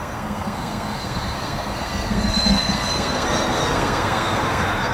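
Electric-powered RC F8F Bearcat warbird flying a fast pass, its motor and propeller making a high whine that is loudest about two and a half seconds in and then falls in pitch as it goes by.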